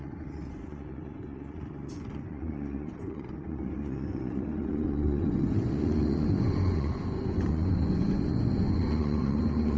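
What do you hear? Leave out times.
Bus engine heard from inside the bus, running steadily while the bus moves.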